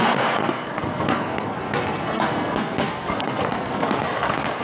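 Aerial firework shells bursting in quick succession, a dense run of sharp bangs and pops, with a thick crackle of glittering stars in the first second.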